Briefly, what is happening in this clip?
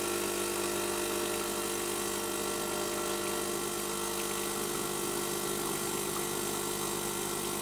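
Gaggia Selector Deluxe espresso machine's vibratory pump switching on and buzzing steadily as it pushes water out of the boiler through the group head, flushing out stale water, with water streaming into a glass.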